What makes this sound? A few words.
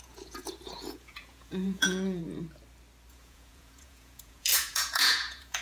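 soda can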